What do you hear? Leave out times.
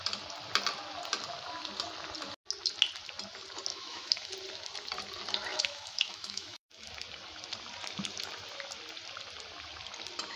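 Breadcrumb-coated potato patties (aloo tikki) deep-frying in hot refined oil in a kadhai.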